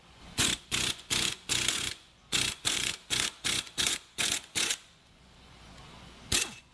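Impact wrench fired in a quick series of short trigger pulls, about a dozen in four seconds, with one more short burst near the end. It is hammering the screw of a bushing press that pushes the rear camber bushing out of the suspension knuckle.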